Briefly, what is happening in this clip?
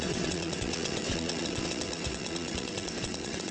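Small two-stroke brush cutter engine running steadily, with a rapid, even firing.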